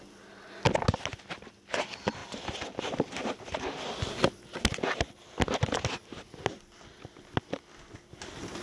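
Handling noise from a handheld camera carried on the move: irregular knocks, clicks and rustles, with footsteps on a wooden floor.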